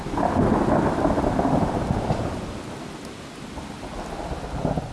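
Thunder rolling over steady rain: a rumble starts suddenly just after the beginning, is loudest about half a second in and dies away over the next few seconds, then a weaker rumble builds near the end.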